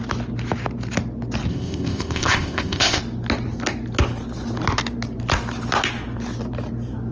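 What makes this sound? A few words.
Blu-ray case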